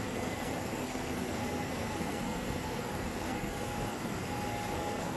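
Steady hiss and hum of equipment cooling fans, with a few faint steady tones running under it.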